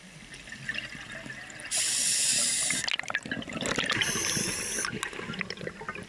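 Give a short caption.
Scuba diver breathing through an open-circuit regulator underwater: a short hiss of each inhale through the demand valve.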